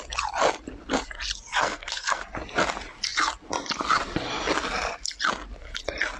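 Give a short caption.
Close-miked chewing and biting of a powder-coated cake: a dense, irregular run of short mouth clicks and smacks.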